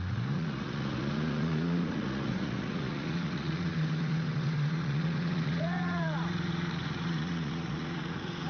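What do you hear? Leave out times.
A vehicle engine idling.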